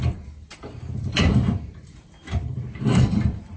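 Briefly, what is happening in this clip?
Pipe wrench unscrewing a threaded steam pipe.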